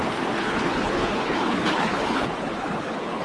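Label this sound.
stream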